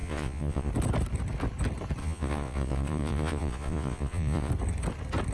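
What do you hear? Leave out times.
Strong wind buffeting the microphone: a loud, rough rumble with irregular crackling gusts.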